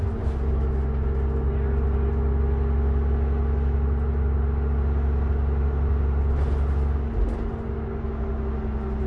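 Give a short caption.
Inside a 2007 New Flyer D40LF diesel transit bus under way: the engine and drivetrain make a steady low drone.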